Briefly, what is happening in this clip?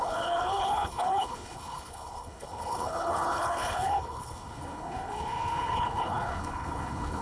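Backyard hens clucking and calling.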